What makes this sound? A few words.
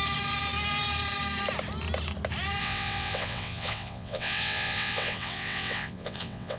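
toy excavator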